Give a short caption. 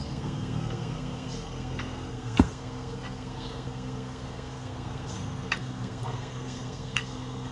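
Steady low electrical hum.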